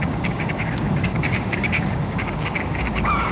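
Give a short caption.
Gulls calling: a run of short, quick repeated calls.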